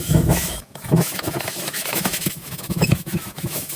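Light handling noises: scattered soft clicks, taps and scratchy rustles, with one sharper knock about a second in. No motor is running.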